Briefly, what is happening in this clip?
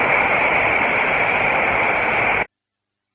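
Hissing static noise that cuts in and out abruptly with dead silence between.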